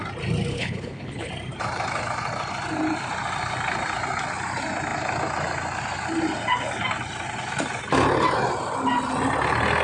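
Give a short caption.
Mahindra tractor's diesel engine running under load as it pulls its trolley through mud and sand, with a JCB 3DX backhoe loader working close by.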